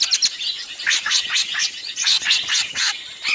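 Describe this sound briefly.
Drongo (trigunting) lure calls: a noisy, unbroken chatter of rapid chirps and whistles, with an occasional downward-sliding whistle. This is the agitated 'ribut' calling used to draw birds in.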